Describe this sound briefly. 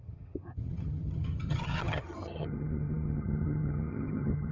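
Skateboard wheels rolling over concrete and brick pavers, a low rumble broken by a few sharp clacks of boards hitting the ground.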